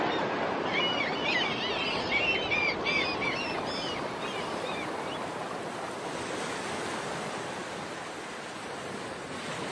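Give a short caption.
Shallow stream rushing and splashing over a rocky riffle, a steady sound of running water.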